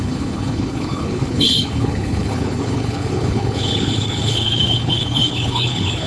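Honda SP motorcycle's single-cylinder engine running at low speed in slow traffic, a steady low rumble with road noise. A brief high chirp comes about one and a half seconds in, and a thin, high-pitched tone with short breaks sounds from about three and a half seconds in.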